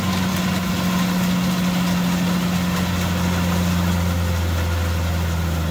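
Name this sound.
combine harvester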